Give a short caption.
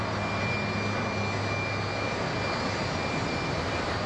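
Boeing 757 jet engines running, a steady loud rush with a faint high whine.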